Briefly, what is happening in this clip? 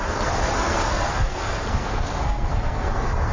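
Ocean waves washing in and out.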